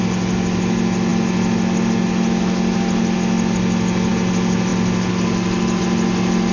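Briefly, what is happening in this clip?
Gyroplane engine and pusher propeller running steadily in flight, heard from the cockpit as an unchanging drone.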